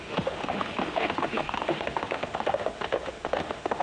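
A horse's hooves beating at a fast gait, a rapid, dense clatter of hoofbeats.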